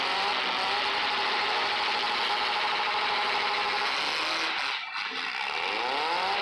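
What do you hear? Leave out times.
Several demolition-derby cars' engines revving hard and dropping back, overlapping in a loud, continuous din of rising and falling pitches, with a couple of brief dips.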